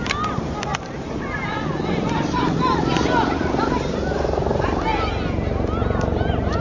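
Wind rumbling on the microphone, with many short calls and shouts from players and coaches carrying across a football pitch.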